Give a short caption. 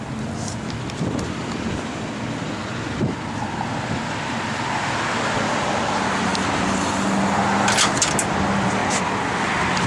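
A small-block V8 in a 1956 Chevrolet 3100 pickup running steadily at idle through its dual exhaust.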